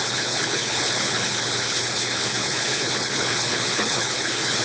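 Seed-cleaning line with a gravity table running as soldier beans flow through it, a steady, loud rushing hiss of machinery and moving beans.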